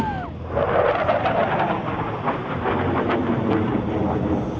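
Military fighter jet flying past at an airshow: a whine that falls in pitch in the first half second as it goes by, then a loud crackling rumble of jet engine noise.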